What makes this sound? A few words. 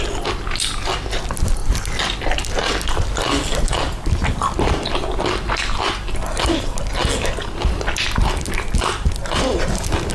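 chewing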